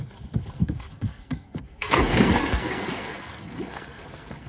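A quick run of sharp thumps, then about two seconds in a person plunges into lake water with a big splash; the water churns and settles over the next few seconds.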